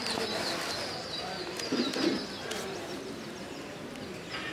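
A bird calling in a fast run of short, high, falling chirps, several a second, which stops about halfway through.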